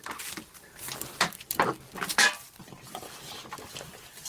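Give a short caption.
Puppies eating from a stainless-steel bowl, with a few sharp clinks and knocks of the bowl.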